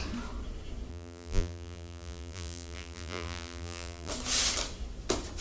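Handling noise on a carpeted floor: a single thump about one and a half seconds in, then two short swishes near the end as the cardboard-and-foam telescope box and a paper sheet are moved about.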